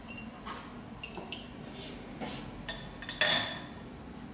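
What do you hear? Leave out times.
Light clicks and knocks of things handled on a table.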